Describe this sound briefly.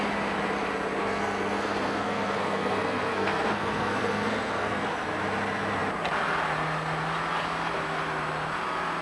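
Logging helicopter's rotor and turbine running, a loud steady drone.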